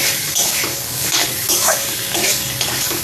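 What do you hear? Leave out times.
A spatula scraping and stirring raw green banana and potato pieces through a spice paste in a kadai, in short, irregular strokes over a steady sizzle of frying oil, as the masala is sautéed in with the vegetables.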